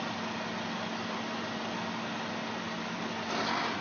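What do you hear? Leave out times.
Fire engines running with a steady engine hum under the hiss of water jets.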